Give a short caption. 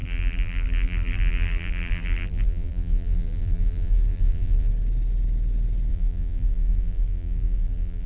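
Helicopter in flight, heard from inside the cabin: a steady, loud drone of engine and rotors.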